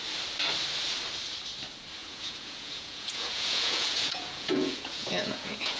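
Handling noise from a handheld pH meter and its cup of water: two sharp clicks, one about half a second in and one about four seconds in, with low rubbing in between.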